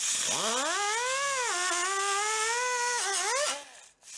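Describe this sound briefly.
Power tool spinning a wire wheel against the top of the cylinder and piston, scrubbing grime off it. Its whine rises as the motor gets up to speed and sags and wavers as the wheel bears on the metal.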